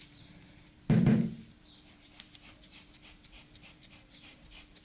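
A plastic puffer bottle being squeezed by hand to dust edible silver shimmer dust onto a cake, giving light, quick clicks and crinkles. A single loud thump about a second in, with a faint steady hum underneath.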